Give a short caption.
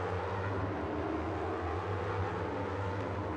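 A pack of racing motorcycles running together, many engines sounding at once in a loud, steady mass of overlapping tones.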